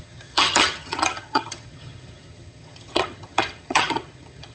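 Hard plastic parts of a Barbie airplane playset clacking and knocking together as they are handled and pushed into place: two sharp knocks just under a second in, a few lighter clicks, then three more knocks about three to four seconds in.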